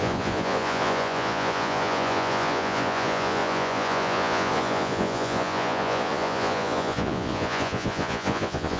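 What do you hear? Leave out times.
Loud, steady rush of wind buffeting the microphone of a camera moving fast down a road.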